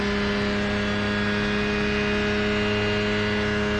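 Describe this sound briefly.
Kitfox's Rotax 582 two-stroke engine and propeller running smoothly under power for takeoff, holding one steady, even pitch. The engine is running well now that its rough running has been fixed with rebuilt Bing 54 carburettors.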